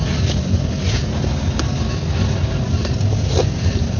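Wood fire crackling under a pot of simmering soup: a steady hiss with scattered sharp pops.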